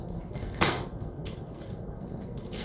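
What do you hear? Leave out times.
Scattered light clicks and scrapes of a plastic fork against a plastic takeout salad container.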